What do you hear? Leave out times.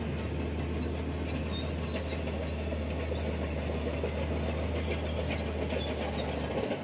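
Bulldozer's diesel engine running with a steady low drone and faint high clicks from its crawler tracks.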